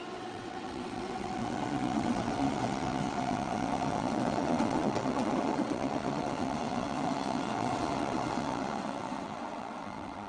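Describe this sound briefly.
Odakyu 7000 series LSE Romancecar passing through a station at speed.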